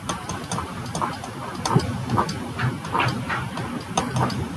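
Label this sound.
stylus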